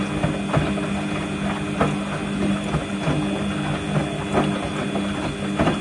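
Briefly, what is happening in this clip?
Samsung washing machine running.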